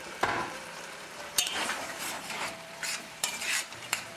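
Metal spoon stirring dried fruit stewing in rum in a stainless steel saucepan, over a steady sizzle from the hot pot, with a few sharp clinks of the spoon against the pan.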